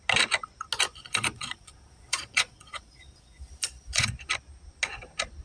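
Irregular light clicks and taps as the plastic gearbox housing of a Craftsman V20 cordless mini chainsaw is handled and a screwdriver tip pokes at its small pinion gear.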